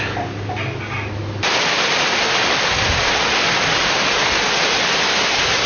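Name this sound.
rain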